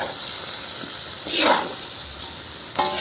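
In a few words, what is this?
stirring wok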